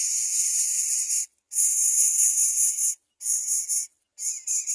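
Greater coucal nestlings begging at the nest with raspy, hiss-like calls, given in about five bursts of up to a second and a half each with short pauses between.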